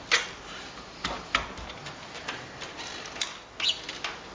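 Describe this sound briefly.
Trim-removal tools prying a barbed plastic fir-tree fastener plug out of a car's roof channel: a string of irregular light clicks and scrapes.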